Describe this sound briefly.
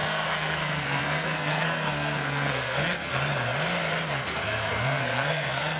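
Pulling tractor's engine running flat out under heavy load as it drags a weight-transfer sled.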